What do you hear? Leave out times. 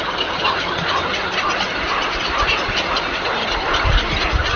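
Dense chatter of many birds calling at once, a busy, continuous mass of short calls.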